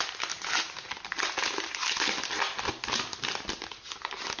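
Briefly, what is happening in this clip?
The wrapper of a 2012 Topps Gypsy Queen baseball card pack crinkling and tearing as it is ripped open and peeled back by hand.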